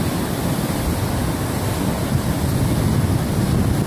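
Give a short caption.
Steady, loud rush of river whitewater pouring over the brink of a waterfall.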